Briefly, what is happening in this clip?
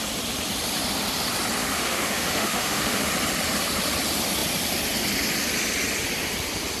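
Water running down a stone water wall into a shallow pool.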